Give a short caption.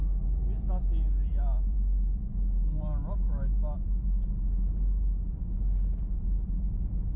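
Steady low engine and tyre drone heard from inside the cabin of a V8 Toyota LandCruiser driving on a dirt road.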